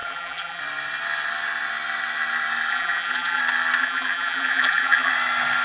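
Honda NSR 50's two-stroke single-cylinder engine accelerating, its pitch climbing for about three seconds and then holding steady as it grows louder.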